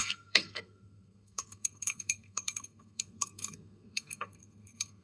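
Light glass clinks and taps: a copper wire and a small glass beaker of acetone being handled. One sharper clink that rings briefly comes near the start, then a scatter of small, faint ticks.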